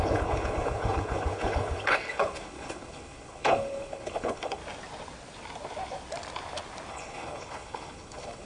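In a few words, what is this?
motorcycle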